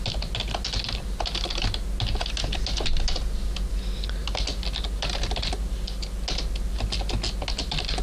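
Computer keyboard being typed on: faint, irregular key clicks in quick runs of a few strokes with short pauses between them.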